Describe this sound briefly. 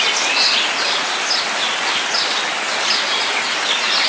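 Outdoor nature ambience: a steady soft hiss with small birds chirping and trilling in short spells now and then.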